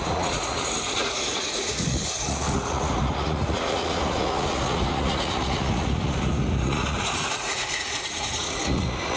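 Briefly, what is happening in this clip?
Kinki Sharyo low-floor light rail train running along street track, a steady rolling rumble of wheels and motors with thin high wheel squeals now and then as it takes the curve.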